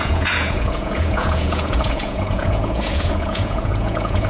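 Lamb stew in a tomato sauce simmering in a stainless steel pot over a low gas flame: faint steady bubbling with scattered small pops under a low hum. Two brief sharp sounds come in the first half second.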